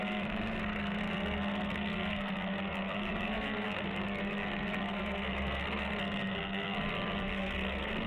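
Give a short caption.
Walkera Hoten-X quadcopter's motors and propellers running in flight, heard close up from a camera mounted on the aircraft: a loud steady buzz with a low hum whose pitch shifts briefly a few times.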